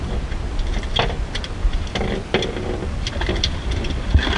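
A summer flounder (fluke) flapping on a fiberglass boat deck: scattered slaps and taps, with one heavier thud near the end.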